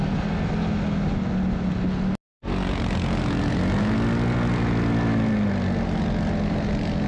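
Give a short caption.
ATV engine running while riding a dirt track, with rumble and road noise.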